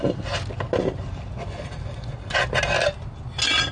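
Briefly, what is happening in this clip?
Irregular metallic clinks and knocks of cast iron stove parts and a thin metal wire being handled and fitted into a mini cast iron wood stove's ash tray opening.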